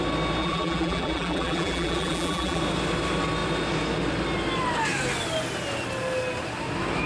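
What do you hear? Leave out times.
A dump trailer unloads mulch over a truck engine idling. The trailer's hydraulic lift pump whines steadily.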